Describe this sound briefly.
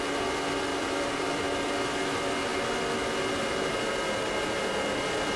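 Emergency Alert System (EAS) alarm sounding loud and unbroken: several steady high tones held together over a noisy drone, with low tones wavering up and down underneath.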